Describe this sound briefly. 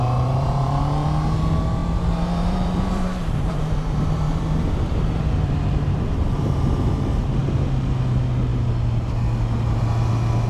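Motor scooter engine running under way on the road.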